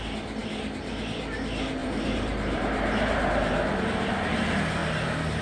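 Road traffic: a van drives past, its engine and tyre noise swelling to a peak about halfway through and then fading, over a steady low rumble.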